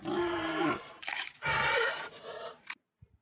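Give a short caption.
A large animal gives a run of loud, rough calls that waver in pitch.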